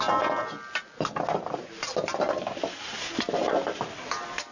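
Metal utensil clinking and scraping against a pan while food is stirred and tossed: a quick, irregular run of clinks, some with a brief metallic ring.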